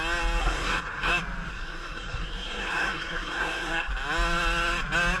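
KTM 50 motocross bike's small two-stroke single-cylinder engine on race throttle, its pitch climbing and holding, dropping away about half a second in, then climbing and holding again before easing off near the end. Wind buffets the onboard microphone underneath.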